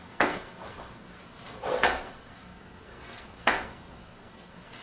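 Feet landing from jump squats on an exercise mat over a wooden floor: three sharp thuds, about one every second and a half.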